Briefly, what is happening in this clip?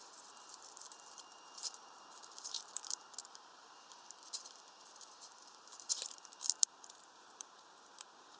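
Eurasian red squirrel cracking and chewing sunflower seeds: irregular sharp clicks and crunches, sometimes several in quick succession, over a faint steady hiss.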